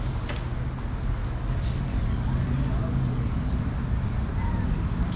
"Reading on Sunday at Valentino Park in the time of COVID19" soundscape
Chapter LXXXVI of Ascolto il tuo cuore, città. I listen to your heart, city
Sunday May 24th 2020. San Salvario district Turin, staying at Valentino park to read a book, seventy five days after (but day twenty-one of of Phase II and day ight of Phase IIB abd day two of Phase IIC) of emergency disposition due to the epidemic of COVID19.
Start at 1:18 p.m. end at 1:52 p.m. duration of recording 34’’53”
Coordinates: lat. 45.0571, lon. 7.6887
Provincia di Torino, Piemonte, Italia, 24 May 2020, 13:18